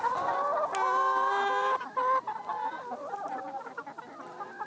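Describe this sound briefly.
A large flock of free-range brown laying hens clucking and calling, many short calls overlapping.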